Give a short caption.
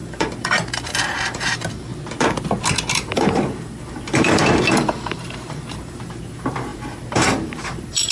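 Jeweller's rotary handpiece with a small disc running steadily, with repeated loud grinding bursts as the disc bites into the 14k gold bangle.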